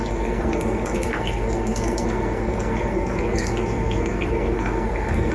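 Brewed coffee trickling from a glass pour-over cone into a mug, faint scattered drips over a steady low hum.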